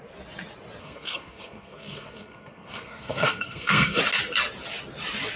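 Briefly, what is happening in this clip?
Handling noise: faint rustling.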